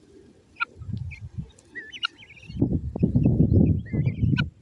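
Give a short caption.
Helmeted guinea fowl keets chirping.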